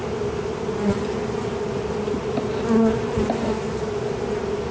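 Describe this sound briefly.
Honeybee swarm humming steadily at close range as the bees march into a wooden nuc box.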